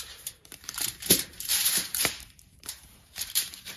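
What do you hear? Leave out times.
Knife cutting strawberries by hand: irregular clicks and knocks of the blade, with crinkly rustling between the cuts.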